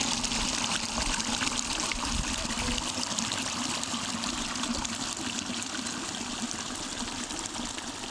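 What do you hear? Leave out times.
Small mountain stream running over stones, a steady splashing and trickling rush of water.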